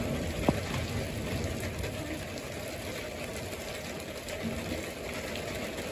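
Steady rain falling in a thunderstorm, with one sharp click about half a second in.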